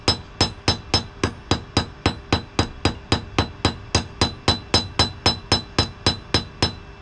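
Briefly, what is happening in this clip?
Hand forging.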